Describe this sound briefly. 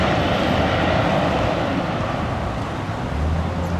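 A fire engine's siren sounds a wail.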